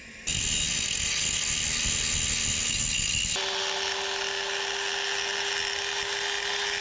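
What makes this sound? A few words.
welder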